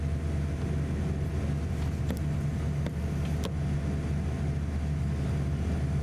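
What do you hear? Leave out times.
Steady cabin noise inside a Boeing 787-8 taxiing on the ground: a low rumble from its Rolls-Royce Trent 1000 engines at taxi power, with a few steady hums above it.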